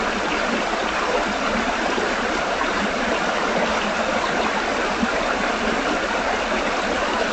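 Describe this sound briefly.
Steady, even rushing noise with no breaks.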